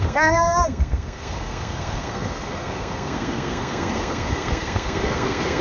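Heavy surf breaking and washing up the beach close by, a steady rush that grows slowly louder toward the end, with wind buffeting the microphone.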